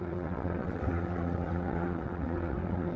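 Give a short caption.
City traffic noise.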